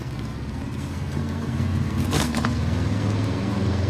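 A motor vehicle's engine running with a steady low hum that grows slightly louder over the first couple of seconds.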